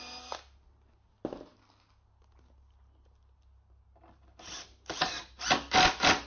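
Cordless drill whining steadily for about a second as it pre-drills through a pine stair tread into its support block, then stopping. About a second in there is a single click. In the second half a cordless power tool gives five or six short, louder bursts as screws are driven through the tread into the block.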